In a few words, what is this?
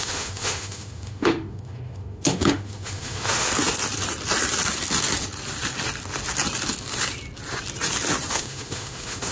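plastic wrap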